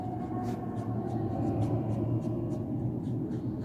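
Green wax crayon being rubbed back and forth on a textbook page, colouring in a leaf drawing: a quick run of faint scratchy strokes on paper, several a second.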